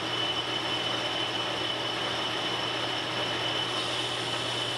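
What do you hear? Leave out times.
Metal lathe taking a heavy roughing cut in metal with a DNMG carbide insert, 0.1 inch deep, under flood coolant.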